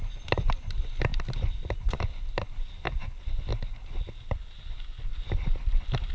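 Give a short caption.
Mountain bike rolling over a rough dirt trail.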